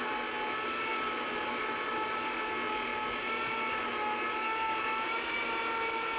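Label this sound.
floor machine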